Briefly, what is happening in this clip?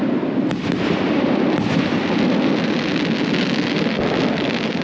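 Aerial fireworks shells bursting: about eight sharp bangs at uneven spacing.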